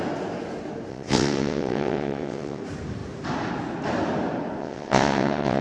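Padel ball struck back and forth with padel rackets during a rally: sharp, echoing pops about a second in and again near the end, with a softer hit midway.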